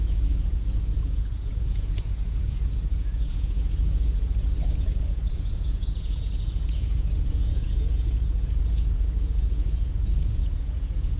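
Ambient outdoor sound: scattered bird chirps over a steady low rumble.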